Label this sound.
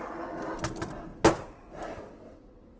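mechanical calculator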